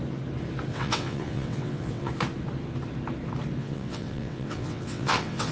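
Thin glued-on plastic insulating sheet being peeled off a laptop motherboard, giving a few scattered crackles and sharp clicks over a low steady hum; the loudest click comes about four and a half seconds in.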